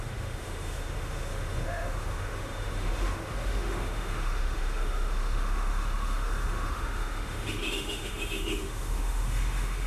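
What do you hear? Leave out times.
Street traffic with engines running, and vehicle horns honking.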